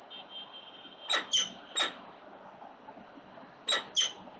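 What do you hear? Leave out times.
Peregrine falcon chicks giving high, sharp begging peeps while being fed.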